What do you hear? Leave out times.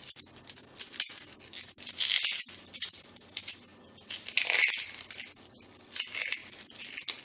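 Dry, papery skin of a yellow onion crackling and tearing as it is peeled off by hand, in irregular short bursts of rustling.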